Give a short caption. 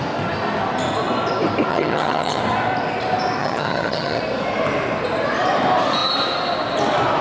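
Basketball being dribbled and bounced on a hardwood gym floor during play, under the indistinct voices of players and onlookers.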